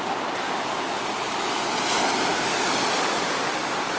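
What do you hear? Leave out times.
Sea waves breaking in foam and washing up the beach.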